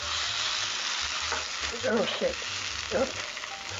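Vegan ground meat and sliced red onions sizzling in a hot frying pan, with a utensil scraping and tapping against the pan as the meat is broken up.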